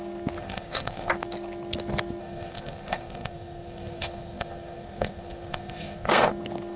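Steady electrical hum with faint scattered clicks, and one short breathy burst about six seconds in.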